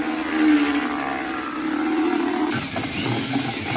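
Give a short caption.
Cordless drill with a paddle mixer stirring two-part epoxy in a plastic bucket.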